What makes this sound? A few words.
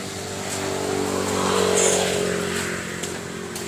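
motor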